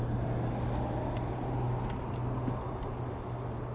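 A boat motor running steadily, a low even hum over a wash of noise.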